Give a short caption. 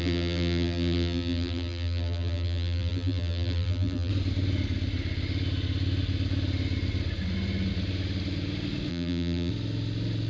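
ATV engine running under changing throttle while riding a dirt trail, its note rising and falling.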